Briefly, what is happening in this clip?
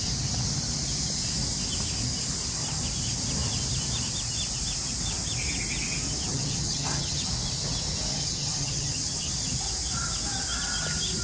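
Rural outdoor ambience: a steady high hiss and a low rumble, with a few short bird chirps.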